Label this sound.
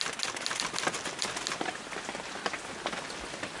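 typewriter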